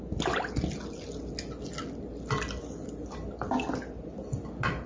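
Wooden spoon stirring a thin chili-and-soy seasoning liquid in a glass bowl: faint sloshing with scattered light clicks of the spoon against the glass.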